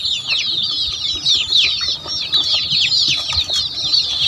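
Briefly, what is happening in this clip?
A large flock of young country chicks peeping nonstop, many short, high, falling cheeps overlapping into a continuous chorus.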